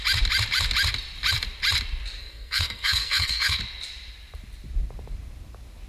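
Airsoft rifle firing rapid single shots, about five a second, in three quick strings that stop about three and a half seconds in, followed by a few faint taps.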